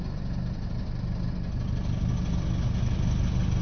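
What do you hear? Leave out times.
Cabo Rico 38 sailboat's inboard diesel engine running steadily at low speed, a low even hum.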